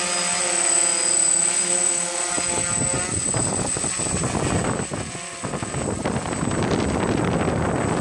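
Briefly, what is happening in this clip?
DJI Flame Wheel F330 quadcopter hovering, its four electric motors and propellers making a steady multi-tone buzz.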